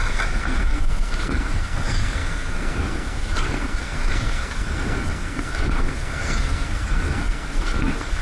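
Rowing eight under way: a steady low rumble of water along the hull, with a short knock of the oars and seats about every two seconds as the crew takes each stroke.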